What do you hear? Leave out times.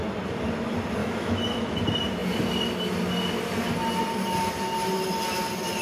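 Passenger train coaches rolling slowly past, wheels clicking over the rail joints.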